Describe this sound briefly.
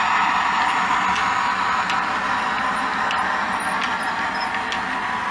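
Model railway freight train running past: the DCC sound decoder's diesel engine sound from the locomotive's speaker.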